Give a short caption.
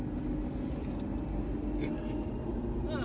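Cabin noise of the electric-converted Fiat X1/9 driving at speed: a steady rumble of tyres and wind with a faint steady hum and no engine note.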